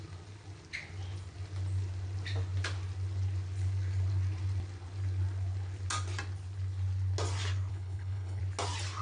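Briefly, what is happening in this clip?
A metal spatula scraping and clanking against a steel wok while vegetables are stir-fried.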